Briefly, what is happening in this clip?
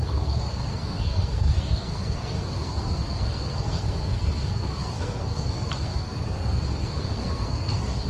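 A steady, high-pitched insect chorus runs unbroken over a low rumble.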